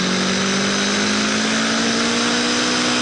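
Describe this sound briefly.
Aprilia RSV4 Factory V4 engine running under way on track, its pitch slowly rising and falling.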